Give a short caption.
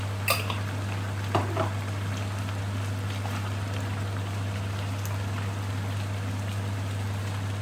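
Chicken and vegetable stew simmering and bubbling in a steel wok. A wooden spatula knocks against the pan a few times, over a steady low hum.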